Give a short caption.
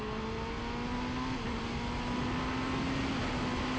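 Honda CBR1000RR Fireblade SP2's inline-four engine accelerating out of a roundabout.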